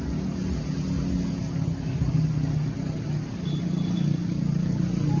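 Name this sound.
vehicle engine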